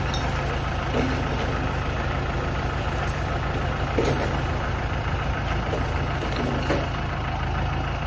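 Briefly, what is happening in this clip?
Kubota M6040 tractor's four-cylinder diesel engine running steadily at a low, even pitch, with a few short knocks over it.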